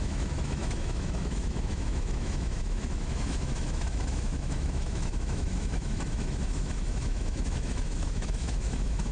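Freight train hopper cars rolling past close by: a steady rumble of steel wheels on the rails, with occasional faint clicks.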